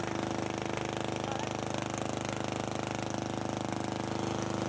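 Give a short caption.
Briggs & Stratton vertical-shaft riding-mower engine running steadily through a bare iron exhaust pipe with no muffler, really loud.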